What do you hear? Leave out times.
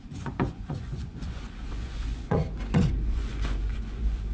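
Gloved hands handling soccer-shoe soles and a shoe upper on a plywood workbench: rubbing with many light, scattered taps and clicks, and a few louder knocks.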